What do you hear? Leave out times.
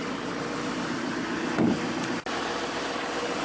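Chevrolet Duramax 6.6-litre V8 turbodiesel idling steadily.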